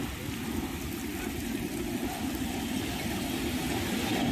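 Ocean surf breaking and washing up a sandy beach, heard as a steady low rumble.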